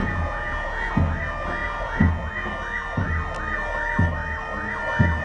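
Fire engine sirens yelping over and over, several overlapping, rising and falling about three times a second. A deep thump sounds about once a second underneath.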